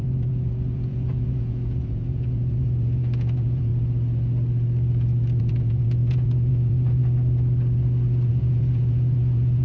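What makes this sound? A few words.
pickup truck engine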